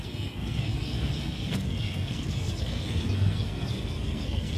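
Dense chorus of many small birds chirping, short high notes repeated rapidly and without a break, over a low steady rumble.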